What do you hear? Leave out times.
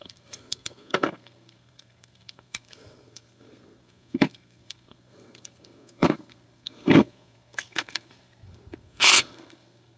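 Small metal parts of a butane stove's valve assembly clicking and clinking as they are worked apart by hand and with pliers.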